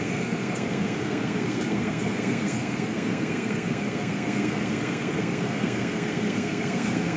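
Steady running noise of an automatic tunnel car wash heard from inside the car, with a louder rush of spray or brushes starting just before the end.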